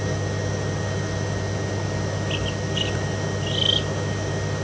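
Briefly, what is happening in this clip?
Common crane chick peeping as it hatches from its egg.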